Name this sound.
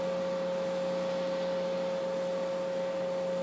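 hum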